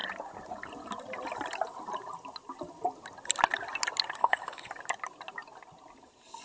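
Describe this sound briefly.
Scuba divers' exhaled air bubbles bubbling and gurgling around an underwater camera housing.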